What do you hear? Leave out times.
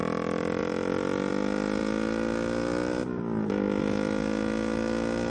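A road vehicle's engine pulling up through the gears.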